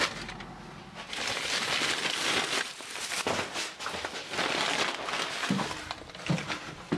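Rustling and crinkling of a plastic take-out bag being handled, with a few sharp knocks near the end.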